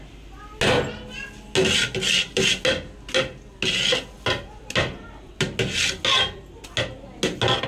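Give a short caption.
A ladle scraping and knocking against the sides and bottom of a large aluminium cooking pot as a big batch of biryani rice is turned over and mixed, in irregular strokes with sharp clinks.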